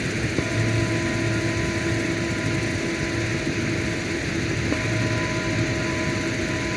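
Steady background hiss with a faint hum made of a few steady tones that shift slightly in pitch about half a second in and again midway; no distinct event stands out.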